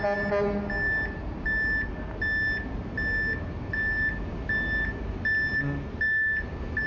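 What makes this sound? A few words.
reversing alarm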